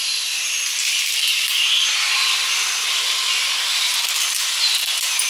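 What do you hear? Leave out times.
Chicken pepper roast sizzling gently in a steel pan on the stove, a steady soft hiss, with a few faint light ticks.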